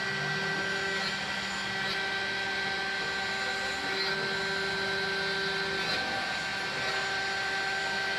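CNC vertical milling machine running, its end mill cutting into a metal block held in a vise: a steady whine and hum over even cutting noise. Some of the tones drop out and return every couple of seconds, with faint ticking from the cut.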